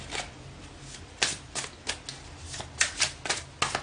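Tarot deck being shuffled by hand: a string of irregular quick card flicks and riffles, with clusters of clicks in the middle and near the end.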